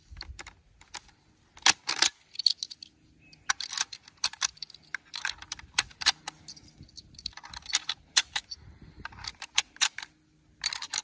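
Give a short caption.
Brass cartridges being pressed one by one into the magazine of a Turkish Mauser bolt-action rifle, with the bolt open: a long run of sharp metallic clicks and clacks in small groups.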